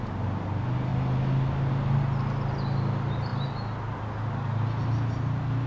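A steady low engine drone, with a small bird chirping a few times about halfway through.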